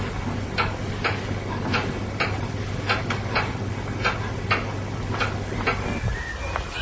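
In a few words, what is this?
clock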